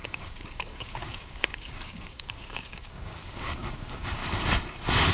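Crinkling and rustling of aluminium foil and a butter wrapper being handled, with scattered small clicks, the rustling growing louder in the last couple of seconds.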